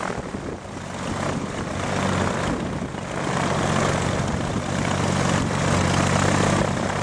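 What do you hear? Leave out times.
Chevrolet car engine converted for aircraft use, running on a test stand and turning a propeller just after starting.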